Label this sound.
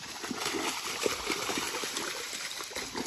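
dog wading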